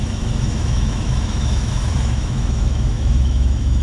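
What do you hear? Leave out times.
Mercedes-Benz Actros truck driving, heard from inside the cab: a steady low engine and road rumble.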